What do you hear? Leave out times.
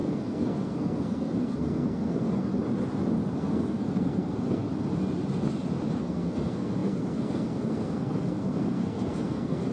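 Freight train of empty flatcars rolling past.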